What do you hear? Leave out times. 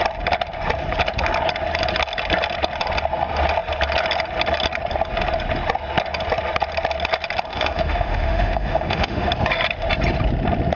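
Trek Fuel EX8 mountain bike riding fast over a dry dirt trail: tyre noise and a constant rattle of the bike over bumps, under wind rumble on the microphone.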